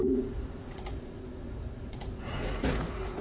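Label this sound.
computer mouse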